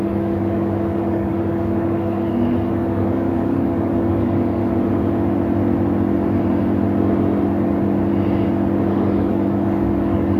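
Steady hum of a running electrical appliance, with a couple of constant low tones and no change in pitch or level.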